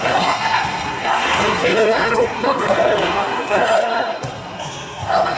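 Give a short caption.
Basketball game in a gymnasium: sneaker squeaks, a ball bouncing and players' voices.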